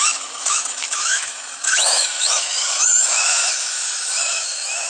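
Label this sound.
RC car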